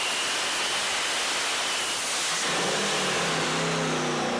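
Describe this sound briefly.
Loud 427 cu in twin-turbo small-block Chevy making a full-throttle pull on an engine dyno, with a high turbo whine climbing and holding.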